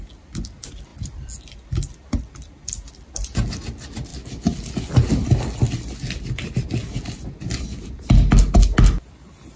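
Balloon whisk with coated wires working soft butter in a glass mixing bowl: scattered light clicks, then a denser stretch of scraping and squishing. A few loud knocks about eight seconds in.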